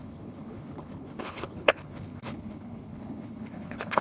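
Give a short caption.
Hands scraping and digging loose sand out of a ribbed plastic mold.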